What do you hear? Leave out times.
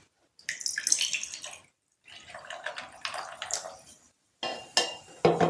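A drink poured over ice cubes into a glass tumbler in three short spells, with ice and glass clinking.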